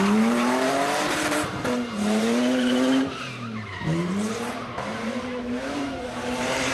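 Rally car at full throttle out of a sideways slide, over a haze of tyre noise. The engine revs climb and fall back twice as it changes gear, then run steadier as the car pulls away.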